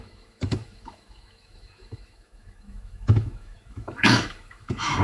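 A few computer keyboard keystrokes as a line of assembly code is typed, then two short breathy rushes of noise near the end.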